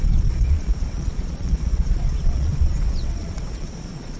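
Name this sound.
wind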